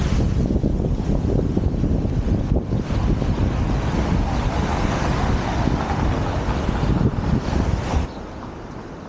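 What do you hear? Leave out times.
Wind rumbling on the microphone of a helmet-mounted camera while cycling along a city street, with light traffic noise.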